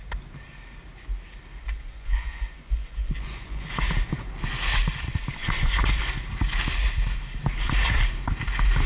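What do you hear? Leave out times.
Skis scraping and swishing over bumpy, chopped-up snow on a steep mogul run, with frequent irregular knocks as the skis hit the bumps and a low wind rumble on the body-mounted camera's microphone.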